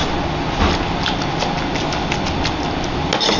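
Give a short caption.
Metal tongs clinking and scraping against a stainless steel sauté pan while pici pasta is stirred with pecorino and pasta water to make the cheese sauce.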